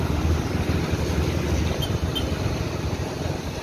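Road noise from a moving vehicle on a wet road: a steady low rumble with a hiss over it.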